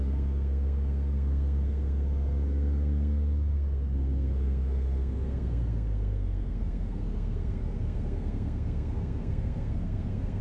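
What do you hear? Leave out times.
Single-engine propeller airplane's piston engine and propeller heard from inside the cockpit, running steadily while power is adjusted on the approach to landing.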